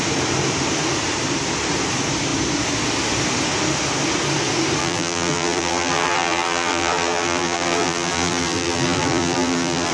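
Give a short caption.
Pressure washer spraying a high-pressure jet into an open car engine bay: a steady, loud hiss of spray with the machine running underneath.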